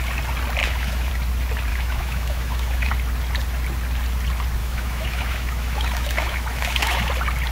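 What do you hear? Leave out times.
Sea waves washing on a rocky coast: a steady low rumble under a fizzing hiss of water full of small ticks, swelling a little now and then.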